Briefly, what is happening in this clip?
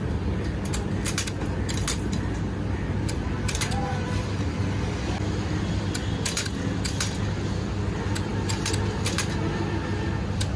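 A hand-lever potato fry cutter clacking as potatoes are pressed through its metal blade grid. The sharp metallic clicks come irregularly, some in quick runs, over a steady low hum.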